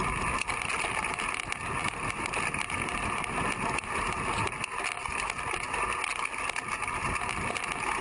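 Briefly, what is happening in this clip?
Mountain bike riding over a loose, rocky trail, heard from a camera mounted on its handlebar: continuous rattling and knocking of the bike and tyres over stones, with rushing air noise.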